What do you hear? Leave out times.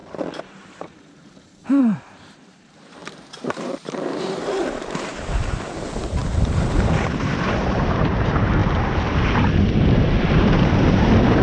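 Wind buffeting the camera microphone while descending a groomed ski run, mixed with the scrape of edges sliding over packed snow.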